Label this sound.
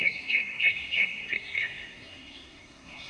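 bird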